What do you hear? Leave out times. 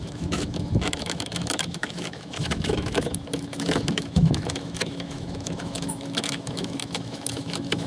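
Scattered small clicks and taps of hands working a rubber trim ring onto a 1996 Toyota Tacoma's ignition lock cylinder.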